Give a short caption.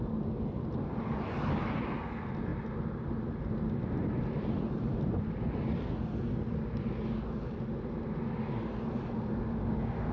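Wind buffeting the microphone of a road cyclist's camera while riding along a main road, over a steady low hum.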